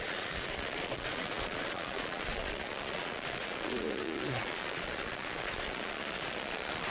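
Small rocky mountain stream running over stones: a steady hiss of rushing water. About halfway through, a short wavering pitched sound rises above it.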